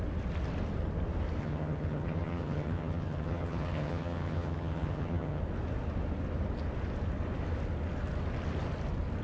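Steady low rumble of wind on the microphone with sea noise, the hiss swelling gently every few seconds.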